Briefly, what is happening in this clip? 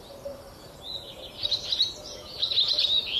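Birdsong: clusters of quick, high chirps with short pauses between phrases.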